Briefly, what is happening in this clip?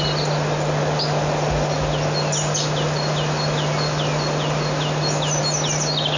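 Small songbirds calling and singing: many short chirps, quick trills and thin whistles come and go, with a steady low hum underneath.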